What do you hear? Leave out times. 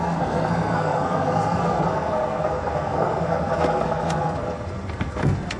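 A Cadillac Escalade SUV rolls in on brick paving and comes to a stop.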